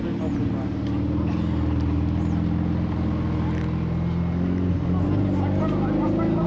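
A motor vehicle's engine running close by at a steady idle, an even low hum whose pitch shifts slightly partway through.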